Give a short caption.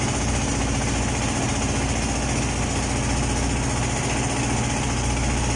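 Boat engine running steadily: a constant low drone under an even hiss.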